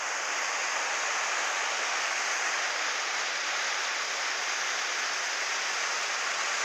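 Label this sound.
rushing water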